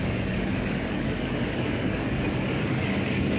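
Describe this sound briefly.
Steady low rumbling outdoor noise picked up by a phone's microphone, with a faint high-pitched steady tone above it.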